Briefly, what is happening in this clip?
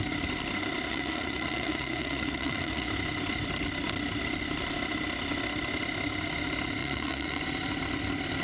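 BMW R1200GS Adventure's boxer-twin engine running at a steady speed while the motorcycle is ridden along a wet gravel road.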